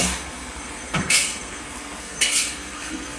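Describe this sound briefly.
Pots, dishes and utensils clinking and knocking in a busy home kitchen.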